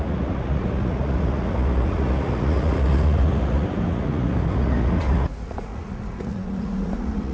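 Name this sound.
traffic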